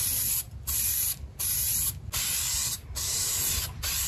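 Aerosol can of filler primer sprayed in five short bursts of hiss, each under a second long, with brief gaps between them.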